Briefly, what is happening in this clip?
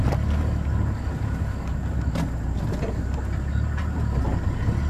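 Safari vehicle driving on a rough dirt track, its engine running as a steady low rumble with scattered knocks and rattles from the bumps.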